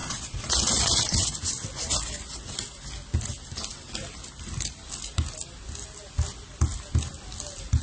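A spoon scraping and tapping as chopped nettle filling is scooped and spread over a sheet of pastry dough: light, irregular clicks and taps, with a louder rustling crackle about half a second in.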